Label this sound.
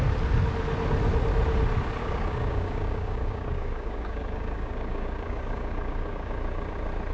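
car engine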